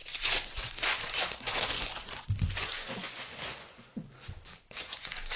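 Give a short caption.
Plastic trading card pack wrappers crinkling and tearing as packs are opened and handled, with a few low thumps.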